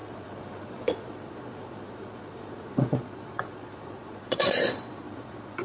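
A clay pot and a ceramic jug being moved about on a refrigerator shelf: a few separate light knocks and clinks, with the loudest clatter about five seconds in.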